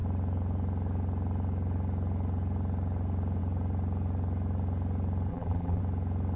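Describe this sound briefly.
Gorenje UseLogic front-loading washing machine in its 1400 rpm final spin with a very unbalanced load: a loud, steady hum from the drum and motor.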